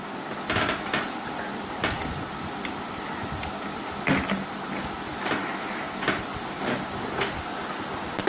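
Scattered light clicks and knocks of pens being handled and dropped into a paper pen holder, with a sharper double knock near the end.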